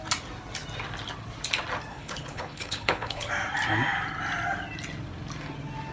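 A rooster crows once, a hoarse call of about a second and a half starting about three and a half seconds in. Close, sharp clicks and crunches come from people eating crispy chicken skin and fried chicken with their hands.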